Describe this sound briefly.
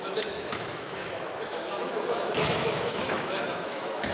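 Indoor futsal play echoing in a large gym hall: ball kicks and bounces, brief shoe squeaks on the wooden floor, and players' shouts.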